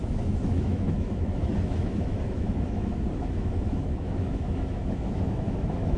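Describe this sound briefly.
Passenger train running, heard from inside the carriage.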